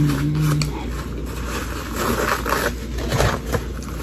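A short closed-mouth hum at the start, then soft crinkling and rustling of a paper napkin handled in the hands, with a few small clicks.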